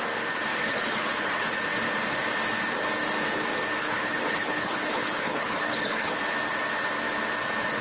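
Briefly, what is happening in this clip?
Inside a JNR 117 series electric train running at a steady speed: a steady whir of traction motors and running gear over wheel and rail noise, with a steady high whine and a few faint clicks.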